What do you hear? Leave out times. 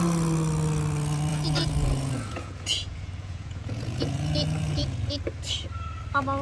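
A person's voice imitating a truck engine: long humming sounds that rise and fall in pitch, with a few short clicks.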